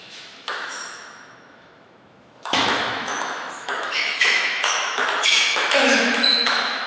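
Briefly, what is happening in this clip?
Table tennis rallies: the ball clicking off rubber paddles and bouncing on the table in quick exchanges, with three rallies separated by short pauses.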